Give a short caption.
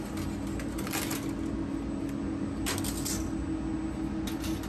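Thin 0.2 mm spring steel sheet giving sharp metallic clicks and ticks as cut pieces are lifted and flexed off the laser cutter's honeycomb bed.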